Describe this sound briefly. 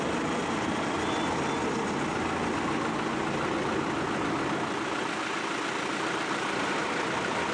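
Diesel engines of a column of farm tractors running steadily as they drive slowly past, including a modern Valtra, a red Fiat and a green Fendt.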